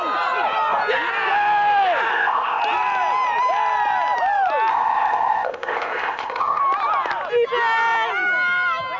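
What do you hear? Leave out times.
Many voices shouting and calling out at once, overlapping throughout, from the people on the sideline of an amateur American football game.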